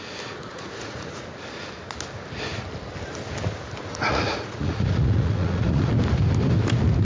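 Wind buffeting a phone's microphone, light at first and gusting strongly from about four and a half seconds in, with a few faint ticks and rustles from walking through wet undergrowth.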